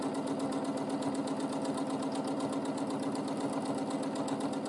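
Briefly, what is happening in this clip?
Domestic sewing machine running steadily at speed for free-motion quilting, its needle stitching in a fast even rhythm with the darning foot hopping.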